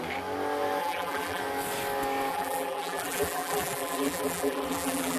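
Agaro Grand 1500-watt electric pressure washer spinning up and then running steadily, its motor-driven pump humming at a constant pitch. The high-pressure water jet hisses as it sprays a car's bonnet.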